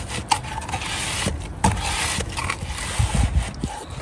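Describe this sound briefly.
Trowel and wooden tamper scraping and packing a stiff, crumbly concrete mix.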